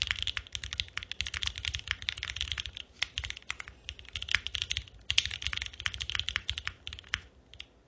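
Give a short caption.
Steady, fast typing on a 60% mechanical keyboard built on a gummy O-ring mounted PCB with lubed Alpaca linear switches and GMK keycaps.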